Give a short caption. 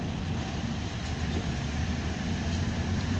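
Busy city street traffic: a steady rumble of engines from motorcycle taxis, cars and minibuses passing.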